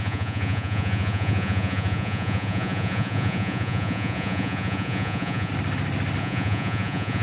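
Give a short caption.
Band sawmill running and cutting lengthwise through a large log: a steady low machine drone with the blade's hiss through the wood.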